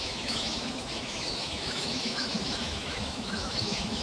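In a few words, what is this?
chirping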